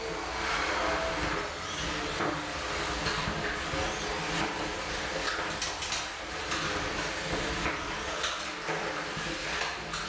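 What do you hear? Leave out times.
Small combat robots' electric drive motors whining steadily as they drive around the arena, with repeated sharp knocks and bangs as they collide with each other and the arena walls.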